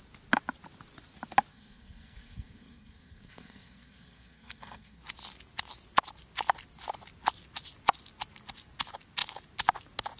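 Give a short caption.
Crickets chirring steadily throughout, under scattered sharp clicks and knocks as dough is worked by hand in a glass bowl.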